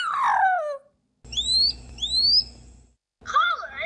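People imitating a snow-capped manakin's call: a voice swoops high and slides down in pitch, then two short rising whistles follow.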